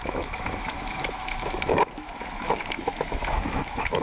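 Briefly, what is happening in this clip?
Water noise picked up by a camera filming underwater, a rough uneven wash with scattered sharp clicks and knocks and occasional low rumbles.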